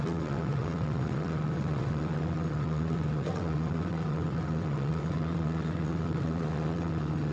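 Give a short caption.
Steady, unbroken hum of an electric motor driving a coconut processing machine, running without load changes.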